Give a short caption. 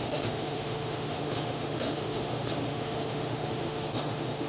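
Stuffed pastry deep-frying in hot oil in a wok: a steady sizzle with scattered sharp pops and crackles.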